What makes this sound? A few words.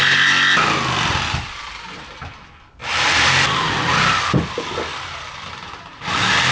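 power saw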